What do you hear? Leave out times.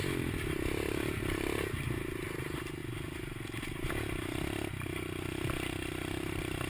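Kawasaki KLX110 pit bike's small four-stroke single-cylinder engine running under throttle while being ridden, heard close up from the rider's seat, its pitch rising and falling as the throttle is opened and eased off.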